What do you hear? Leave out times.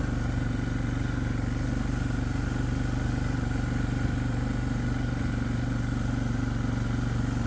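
Four-wheeler (ATV) engine running steadily while riding along.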